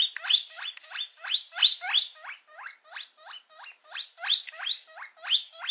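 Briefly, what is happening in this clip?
Guinea pig wheeking.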